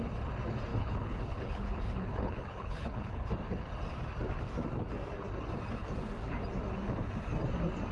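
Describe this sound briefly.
Steel driving wheels of D&RGW 491 rolling on the rail of a continuous curve, heard close up at the fourth driver: a loud, steady rolling grind with scattered clicks.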